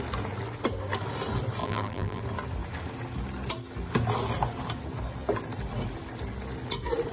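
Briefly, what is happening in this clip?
A metal slotted spatula stirring chunks of beef and spices in a large steel karahi, with irregular scrapes and clinks of metal against the pan.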